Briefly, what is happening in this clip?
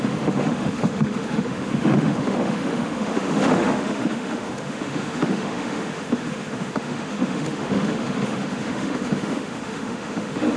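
Dog sled moving along a packed snow trail behind a husky team: a steady rushing scrape of the runners over the snow with wind on the microphone, and a few brief knocks as the sled jolts.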